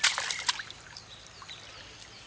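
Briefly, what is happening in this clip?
Hands groping and splashing in shallow muddy water.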